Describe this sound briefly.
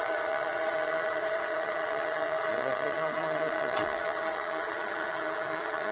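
ERLO TCA 40 pillar drill running, its motor and gearbox giving a steady hum with a constant whine.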